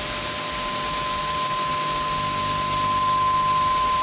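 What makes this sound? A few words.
test tone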